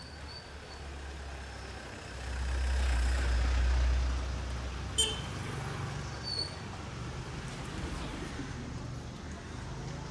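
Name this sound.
dog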